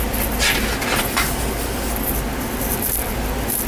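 Paper rustling and brushing as a page of a large photobook is handled and turned: several brief, soft swishes, most in the first second and a half and two more later.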